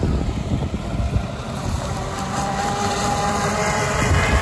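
Electric RC speedboat's brushless motor running at speed across the water, a steady high whine that comes in about two seconds in and grows louder toward the end.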